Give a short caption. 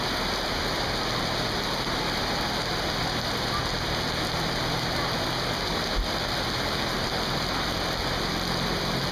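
Heavy rain falling steadily on a flooded street, with the low engine hum of vehicles driving slowly through the floodwater at times.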